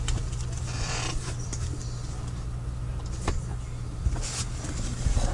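Trading cards and a foil pack being handled: a few soft clicks, a brief rustle about half a second in and another near the end. Under it runs a steady low electrical hum.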